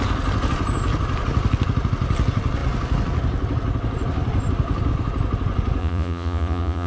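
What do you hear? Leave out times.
Motorcycle engine running steadily at low speed while the bike is ridden slowly over rough rock, heard close up from the rider's seat.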